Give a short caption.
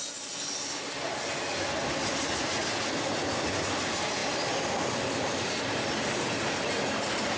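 Double-stack intermodal freight cars rolling past at close range: a steady rumble and clatter of steel wheels on rail.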